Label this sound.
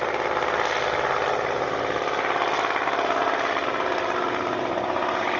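floatplane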